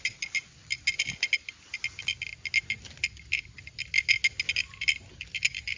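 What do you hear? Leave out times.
A chorus of insects chirring: a dense, fast rattling pulse that keeps on steadily, pitched high.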